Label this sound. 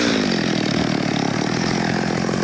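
chainsaw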